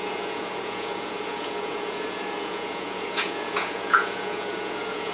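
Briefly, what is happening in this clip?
A person chewing a mouthful of soft ravioli.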